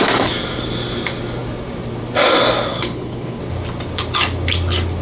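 A plastic snack bag crinkling in two loud bursts as a hand rummages in it, near the start and about two seconds in, with smaller crackles between.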